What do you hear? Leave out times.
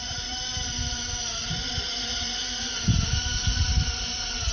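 GEPRC Phantom micro FPV quadcopter's brushless motors and propellers in flight: a steady multi-tone whine that wavers slightly in pitch with the throttle, heard close up, with irregular low thumps of air against the microphone.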